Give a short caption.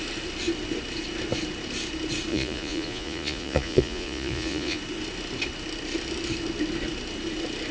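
Small outboard kicker motor running with a steady drone while water slaps against the boat's aluminium hull. Scattered sharp knocks and clicks come through.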